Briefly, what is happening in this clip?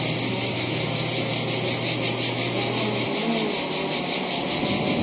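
Outdoor insect chorus: a high, evenly pulsing chirring that keeps going throughout.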